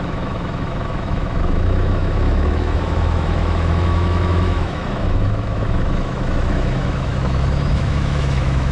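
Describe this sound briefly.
Four-wheel-drive vehicle's engine running under load.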